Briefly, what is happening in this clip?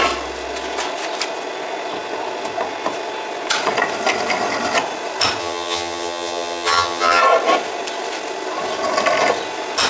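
Drill press drilling into a metal plate at about 190 rpm: short, irregular bursts of metallic scraping and clattering as the twist drill cuts.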